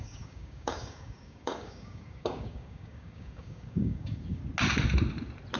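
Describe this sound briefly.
Sharp knocks of a hard jai alai ball (pelota) striking the concrete court and walls.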